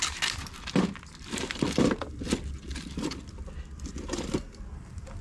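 Sticks and pieces of firewood being handled and shoved under a wood cooking fire: irregular crackling and rustling, with two louder knocks about a half and one and a half seconds in.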